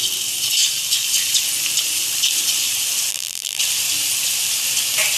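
Drops of gram-flour batter frying in hot oil as boondi. It is a steady high sizzling hiss with scattered small crackles.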